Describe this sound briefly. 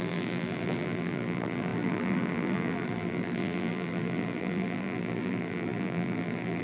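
Automatic car wash machinery running over a car, heard from inside the car: a steady mechanical hum with short hissing swishes as soft-cloth strips sweep across the hood and windshield.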